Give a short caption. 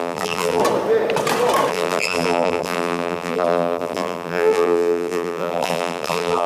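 Badminton rackets striking shuttlecocks in a feeding drill.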